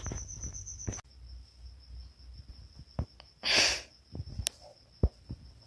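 Crickets chirping in a steady high trill, with a short loud breathy rush about three and a half seconds in and a few light handling clicks.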